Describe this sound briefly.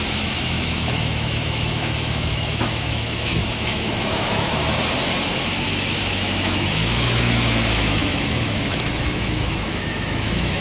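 A car engine idling steadily.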